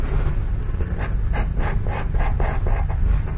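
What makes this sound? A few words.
pastel pencil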